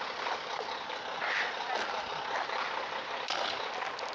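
A single sharp, loud pop of a paintball marker firing about three and a half seconds in, then a few fainter pops near the end, over a steady outdoor hiss.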